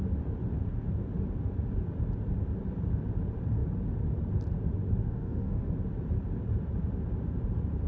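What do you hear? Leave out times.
Steady road noise heard inside a moving car's cabin: a low, even rumble of the tyres and car on the road.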